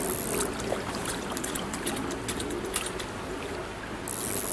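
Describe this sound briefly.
Shallow stream water running and trickling.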